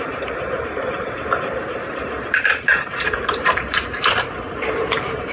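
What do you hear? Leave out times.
Metal tongs stirring and lifting saucy braised seafood and noodles in a pan, making wet stirring sounds.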